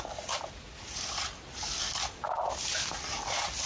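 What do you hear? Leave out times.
Handheld berry picker combing through low wild blueberry (bilberry) bushes.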